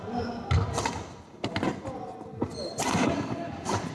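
Badminton rally: a quick series of sharp racket hits on the shuttlecock mixed with players' footfalls thudding on the sports hall floor, the heaviest impacts a little under a second in and about three seconds in.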